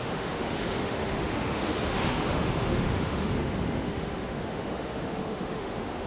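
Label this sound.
ocean waves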